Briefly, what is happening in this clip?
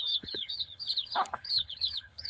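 Chickens peeping and clucking: a fast, steady run of short high peeps.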